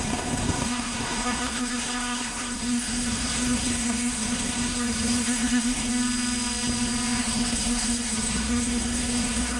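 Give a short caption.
Multirotor drone's electric motors and propellers whining steadily, recorded by the onboard camera, with a low rumble beneath.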